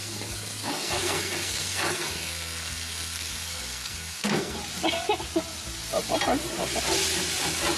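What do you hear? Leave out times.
Burger patties sizzling on a hot grill grate.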